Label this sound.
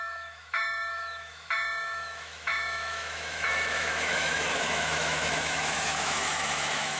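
crossing bell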